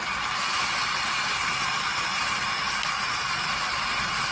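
Extremus canister gas camping stove burning steadily under a stainless steel pot of water that is starting to bubble toward the boil. There is one brief tick about two and a half seconds in.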